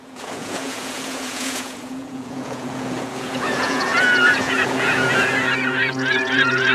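Sea surf washing, joined about halfway through by a crowd of gulls calling, over a steady low droning tone; the sound grows louder throughout.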